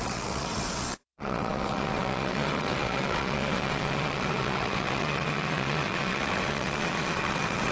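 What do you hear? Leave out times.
Steady running hum of a locomotive standing at a station platform: a low drone under a steady hiss.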